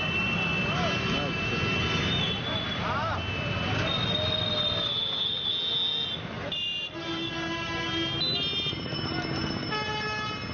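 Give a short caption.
Busy bus-stand street noise: several vehicle horns honking again and again, some as long held blasts, over running engines and the chatter of a crowd.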